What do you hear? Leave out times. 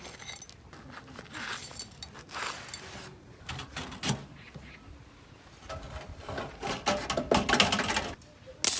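Homemade sheet-metal can stove being handled and folded up: scattered light metal clinks, scrapes and knocks as its legs and panels are moved.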